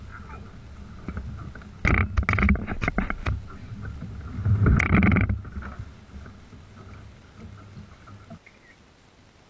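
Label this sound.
kayak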